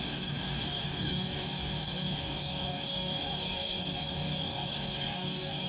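Industrial machinery running steadily: an even mechanical hum and hiss with a constant high whine on top.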